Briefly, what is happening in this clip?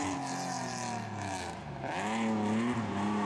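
Mercedes-Benz 124-series coupé rally car's engine driven hard, its revs rising and falling again and again through gear changes and lift-offs for the bends. Several passes follow one another with short breaks between them.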